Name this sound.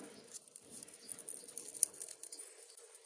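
metal parts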